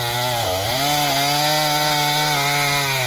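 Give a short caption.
Stihl MS 250 two-stroke chainsaw cutting through a log.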